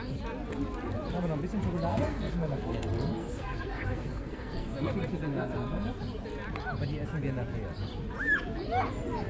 berlin, lohmühle wagenburg - fleemarket ambience
people gathering at the sunday fleemarket at Lohmühle laager
(SD702 DPA4060)
Berlin, Germany, 12 May 2013